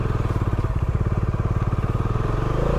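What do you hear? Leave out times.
Bajaj Dominar 400's single-cylinder engine running as the motorcycle is ridden along.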